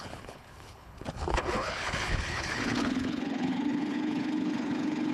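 Snow Dog tracked power sled's small gas engine starting: it catches about two and a half seconds in and settles into a steady idle.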